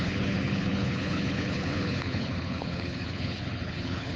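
Engine-driven hot air balloon inflator fans running steadily, blowing cold air into the balloon envelopes during cold inflation.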